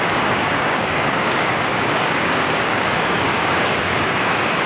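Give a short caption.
Steady engine-room noise from a running MAN B&W auxiliary diesel generator engine carrying about 75% load: an even, unbroken wash of noise with no change in level.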